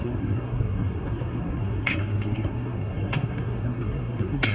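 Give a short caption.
Glass labware clinking: a glass beaker cover and beakers are lifted, set down and tapped together, giving scattered sharp clinks, most of them in the first two-thirds. A steady low rumble runs underneath.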